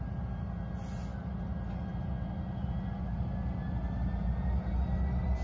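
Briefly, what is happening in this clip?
Canadian National EMD SD75I diesel locomotive approaching at the head of a train.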